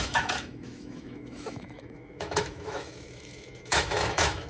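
Utensil scraping and knocking against a nonstick frying pan as whole spice seeds and dried red chillies are stirred while dry-roasting. The sound comes in three short clusters of clicks and scrapes: at the start, around the middle, and about three and a half seconds in.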